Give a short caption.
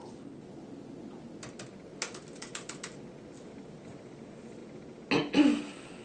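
Computer keyboard keys clicking in a short irregular burst over a steady low room hum.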